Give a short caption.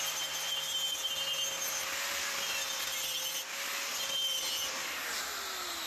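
Electric angle grinder running with a steady whine, its abrasive disc scrubbing old RTV sealant off the flange of a steel Jeep differential cover.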